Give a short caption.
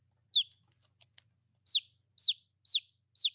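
A hatching chicken chick peeping.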